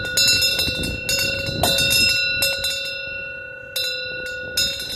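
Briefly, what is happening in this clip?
Metal temple wind bell (pungyeong) with a fish-shaped wind vane, its clapper striking again and again as the wind swings it, the bell ringing on without a break.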